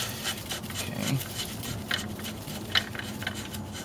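Light, irregular metallic clicks and rubbing from a loosened nut being spun off its stud by gloved fingers, over a steady low hum.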